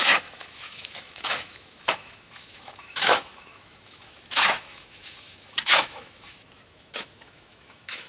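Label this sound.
tool strikes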